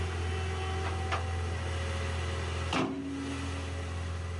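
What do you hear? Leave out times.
Caterpillar 236D skid steer's diesel engine running steadily with a low drone while it grades dirt with its bucket.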